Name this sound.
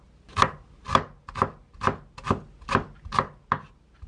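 knife chopping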